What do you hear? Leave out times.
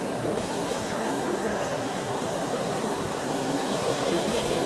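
Fast-flowing mountain beck rushing over rocks beside a stone bridge: a loud, steady rush of water.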